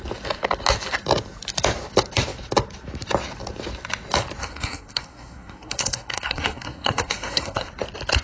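Irregular clicks, taps and knocks of a plastic Radioddity GA-2S handheld radio being handled and a programming cable's plug being fitted into its side accessory jack.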